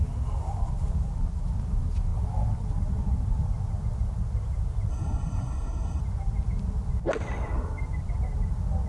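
A single crisp strike of a golf club on the ball about three-quarters of the way through, over a steady low outdoor rumble.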